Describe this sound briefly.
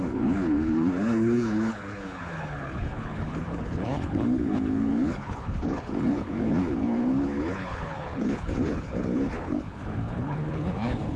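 Enduro dirt bike engine heard from on board, revving up and falling back over and over as the rider accelerates, shifts and slows through the course.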